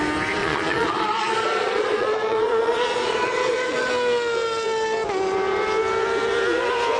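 Racing motorcycle engines at high revs, a steady high-pitched whine that rises slowly and then dips sharply about five seconds in.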